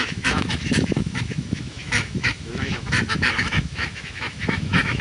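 A small flock of ducks quacking over and over, many short calls overlapping.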